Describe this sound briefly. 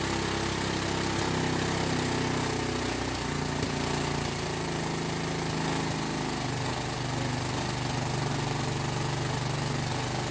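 Linhai ATV engine being cranked by its electric starter in several short bursts.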